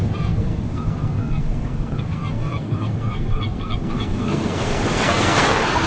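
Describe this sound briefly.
Sea ambience with a steady low rumble of waves.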